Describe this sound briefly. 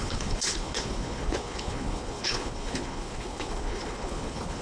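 Metal shaft being worked down through the shift forks and gear stack of a VW 020 transmission by hand: scattered light metal clicks, taps and scrapes.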